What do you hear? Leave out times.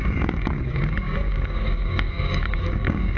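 Segway personal transporter riding over a rough dirt track, heard from a camera mounted on it: a steady low rumble with frequent small knocks and rattles, a steady high whine, and wind buffeting the microphone.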